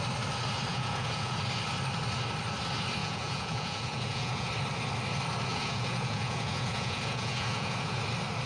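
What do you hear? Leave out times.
Mil Mi-17 helicopter's twin turboshaft engines spooling up during start.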